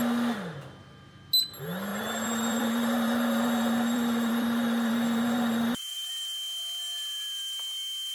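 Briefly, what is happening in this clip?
LaserPecker 2 diode laser engraver running while it works through birch plywood, with a steady electric hum.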